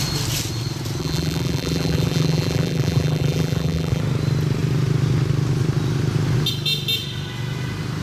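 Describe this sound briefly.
A motor vehicle's engine running steadily.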